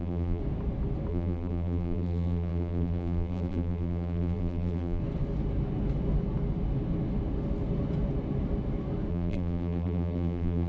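Airliner cabin noise during taxi: a steady low rumble of the engines with a constant hum and rolling noise, heard from inside the cabin. Near the end, a short voice rises and falls briefly.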